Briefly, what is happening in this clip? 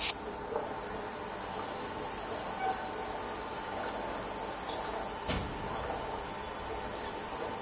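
Industrial ultrasonic cleaning line running.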